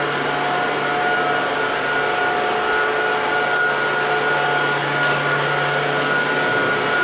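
The small battery-powered fan of an air-hover soccer disc whirring steadily as the disc floats on its cushion of air. The sound is a constant hum with a few steady tones, and its lowest hum fades out shortly before the end.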